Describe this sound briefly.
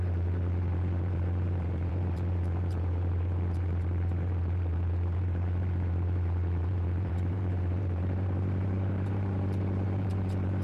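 Fiat 1380 tractor's six-cylinder diesel engine running steadily under load, driving a PTO power harrow, heard from inside the cab.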